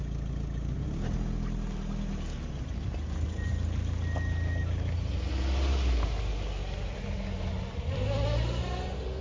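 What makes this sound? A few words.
engine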